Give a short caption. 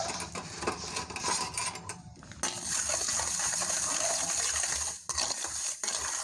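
Steel spoon stirring sugar and a little water in a stainless steel bowl, undissolved sugar grains grating against the metal.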